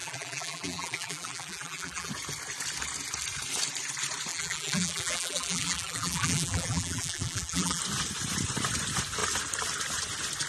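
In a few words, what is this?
running water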